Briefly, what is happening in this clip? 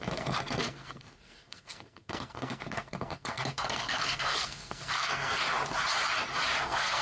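Fingertips rubbing and scratching over a frosted plastic sheet and the paper page of a ring binder, making a dry, scratchy rubbing in long stretches broken by short pauses.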